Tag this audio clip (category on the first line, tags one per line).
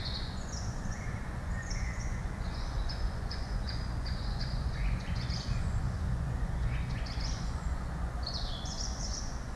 Soundscapes > Nature
data-to-sound
artistic-intervention
natural-soundscape
phenological-recording
raspberry-pi
modified-soundscape
field-recording
Dendrophone
alice-holt-forest
weather-data
soundscape
nature
sound-installation